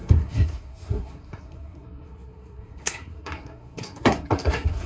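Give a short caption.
Snips cutting away a fiber optic cable's outer plastic and metal sheathing, with the cable and tool knocking on a work table.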